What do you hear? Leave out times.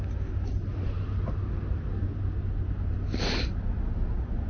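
Outdoor street ambience.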